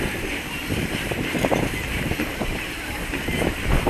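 Outdoor ice rink ambience: many skate blades scraping and hissing across the ice, with distant crowd chatter and wind rumbling on the microphone.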